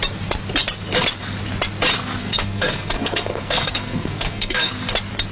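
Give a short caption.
Sledgehammers striking steel drill rods held against rock, hand-drilling holes: many sharp metallic clinks in quick, irregular succession from several hammers at once, over a low steady hum.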